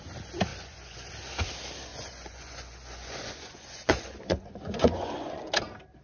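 Handling noises of camping gear: a plastic grocery bag rustling, with several sharp knocks and clicks. Near the end a storage drawer in an SUV's cargo area is pulled out.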